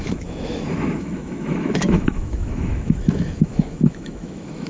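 Handling noises as a caught crappie is held and a beetle spin lure is worked out of its mouth: a sharp click about two seconds in, then a run of short, dull knocks and taps.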